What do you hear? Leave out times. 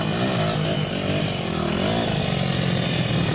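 Small dirt bike engines running and being revved as the bikes ride along the street.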